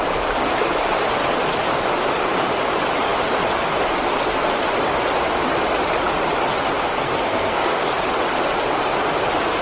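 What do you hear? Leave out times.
Rushing stream: a steady, even wash of flowing water.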